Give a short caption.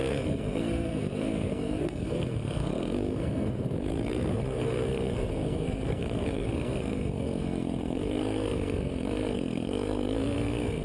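Dirt bike engine heard on board while riding a motocross track, its pitch rising and falling again and again as the throttle opens and closes.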